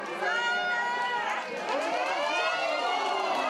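Several voices shouting and calling out at once on a football pitch, their pitch rising and falling as they overlap.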